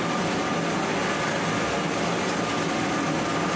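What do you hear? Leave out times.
Toilet paper processing machinery running steadily: a continuous mechanical drone with several held tones and no breaks.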